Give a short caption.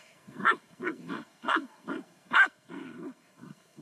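A poodle and a Dogo Argentino puppy play-fighting.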